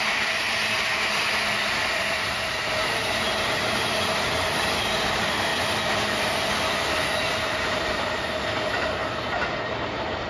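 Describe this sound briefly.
Electric trains running past on rail: a steady rumble of wheels on track throughout.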